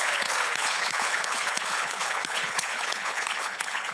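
Audience applauding, a dense patter of clapping with a few louder single claps standing out.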